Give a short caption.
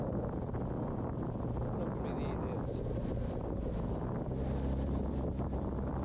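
Loud wind buffeting the microphone over the steady drone of an outboard motor driving a small rigid inflatable boat through choppy sea.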